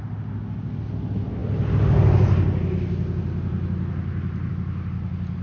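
Steady low hum of road traffic, with one vehicle passing louder about two seconds in.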